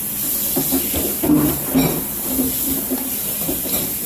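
Someone eating noodles close to the microphone: irregular chewing and slurping mouth noises, with two sharper, louder ones about a second and a half and two seconds in.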